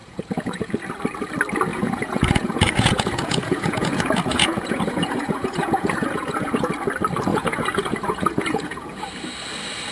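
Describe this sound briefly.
Scuba diver's regulator breathing, heard underwater.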